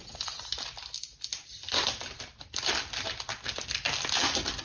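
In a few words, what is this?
card pack wrapper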